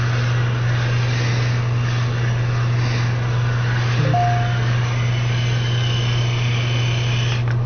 Kanton Levine - electrical device3
I used a razor to make interesting sounds by varying the settings
electric-razor, electrical-device, homemade-instrument, razor